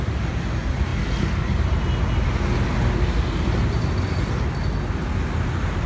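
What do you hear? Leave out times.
Steady city road traffic: a stream of motorbikes and cars passing on a busy boulevard, with a constant low rumble.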